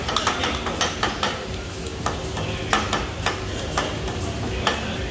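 Metal spatulas clacking and scraping on a teppanyaki steel flat-top griddle: quick, irregular metallic clacks several times a second over a steady low rumble.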